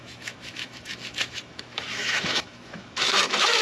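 Small clicks and short scrapes of hands working a brass hose fitting on a standpipe, then a loud rasping rub lasting most of the last second.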